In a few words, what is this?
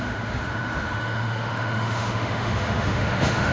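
freight train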